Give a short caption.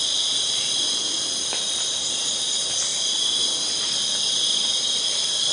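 Night-time chorus of rainforest insects such as crickets, several steady high-pitched trills layered over one another.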